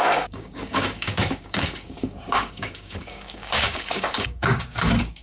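Renovation work with hand tools: a dozen or so sharp knocks and clatters at uneven spacing, like hammer blows and loose material being knocked about, with softer scraping and clattering between them.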